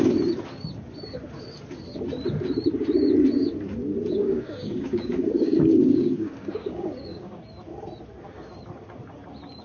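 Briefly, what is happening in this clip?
Domestic pigeons in a loft.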